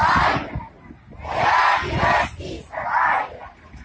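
Many schoolboys shouting together in unison, in three loud bursts of about a second each with short gaps between, like a group chanting slogans.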